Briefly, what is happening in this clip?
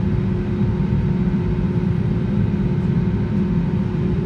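Cabin noise inside an Airbus A320neo taxiing: a steady engine hum over a low rumble.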